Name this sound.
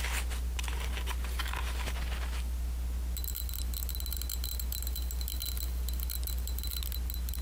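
hand handling debris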